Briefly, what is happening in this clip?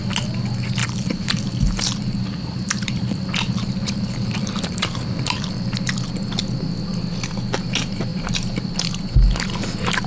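Close-miked chewing and lip-smacking of rice, beef rendang and squid eaten by hand, a steady run of small wet clicks.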